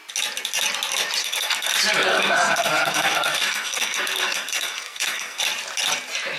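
Welsh Corgi drinking from a hanging water bottle: a rapid, irregular run of clicks and rattles as its tongue works the ball valve in the bottle's metal spout. The clicking stops just before the end.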